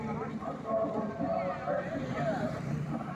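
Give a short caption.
Indistinct chatter of several voices at a roadside, with the low noise of road traffic underneath.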